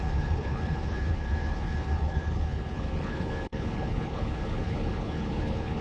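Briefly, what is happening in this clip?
Steady cabin noise in an Airbus A319 cockpit during the climb after takeoff: a low rumble and an even rush of airflow, with a few steady whining tones running through it.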